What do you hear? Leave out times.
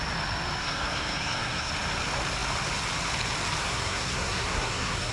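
Garden fountain splashing steadily, with a thin high-pitched whine held over it and a low rumble beneath.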